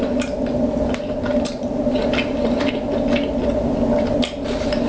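King crab claw shells being cracked and picked apart by hand while eating, with irregular sharp clicks and cracks and wet squishing of sauced meat.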